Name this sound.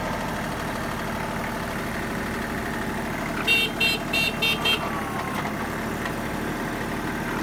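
tractor engine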